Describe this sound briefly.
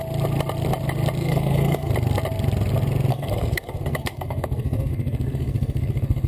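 Honda Rancher ATV engine running on the trail, rising and easing with the throttle, with a loose rear rack rattling over the bumps.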